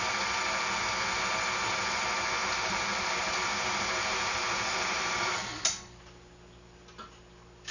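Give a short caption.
KitchenAid Artisan stand mixer motor running steadily with a whine of several steady tones as its beater works cookie batter in a glass bowl.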